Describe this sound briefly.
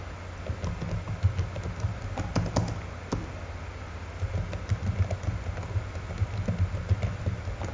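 Typing on a computer keyboard: irregular runs of key clicks with short pauses between them, over a steady low hum.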